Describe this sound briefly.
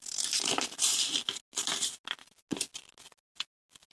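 Kinder Surprise egg's foil wrapper being torn and crinkled by hand.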